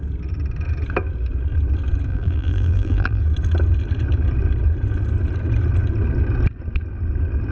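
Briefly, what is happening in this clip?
Loud, steady low rumble of wind and road noise on a bicycle-mounted camera riding along pavement, with occasional sharp clicks.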